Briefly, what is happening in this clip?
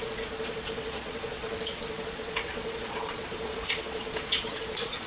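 Eating sounds from a seafood boil of crab legs and shrimp.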